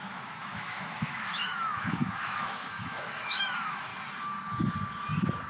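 Kittens mewing: three high, falling mews about two seconds apart, with soft rustling thumps near the end.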